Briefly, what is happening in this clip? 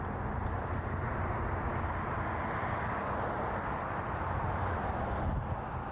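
A road vehicle passing.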